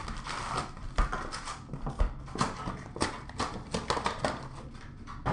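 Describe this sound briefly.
Trading card packs being torn open and their wrappers crinkled, with cards handled and shuffled.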